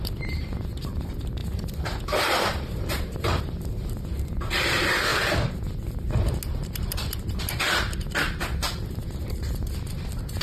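Dual-action gravity-feed airbrush letting out short hisses of compressed air as its trigger is pressed, about four times, the longest about a second long near the middle, over a steady low hum.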